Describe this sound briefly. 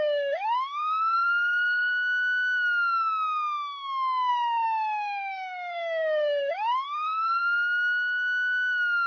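Wail siren: a tone that rises quickly.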